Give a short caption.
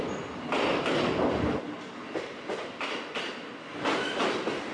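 Former Narita Express electric train (JR 253 series, now Nagano Electric Railway's Snow Monkey) pulling into a station past the platform. Its wheels clack irregularly over the rail joints.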